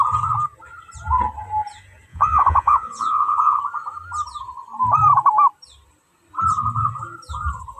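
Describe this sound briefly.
Zebra dove (perkutut) cooing.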